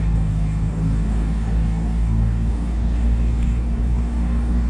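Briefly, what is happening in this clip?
Engine and road noise heard from inside the cabin of a vehicle driving slowly over a muddy, debris-strewn road.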